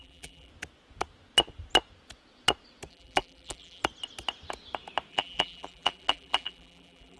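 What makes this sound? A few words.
chopping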